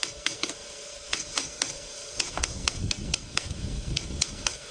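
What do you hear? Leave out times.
Wood chisel cutting into a solid wooden post.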